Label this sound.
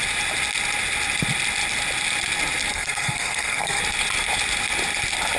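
water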